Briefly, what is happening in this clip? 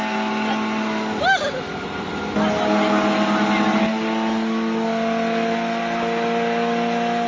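High-performance car engines at full throttle in a street race, heard from inside a pursuing car's cabin.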